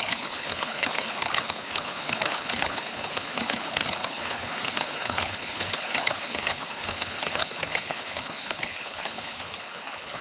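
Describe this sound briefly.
HO-scale model freight train of Taki 43000 tank wagons and Koki 104 container wagons rolling past on Kato Unitrack, the wheels making a fast, dense, steady clatter.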